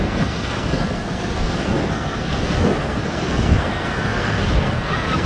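Wind buffeting the microphone in uneven low gusts, over the steady hiss of ocean surf breaking on a sand beach.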